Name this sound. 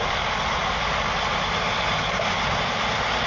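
diesel engine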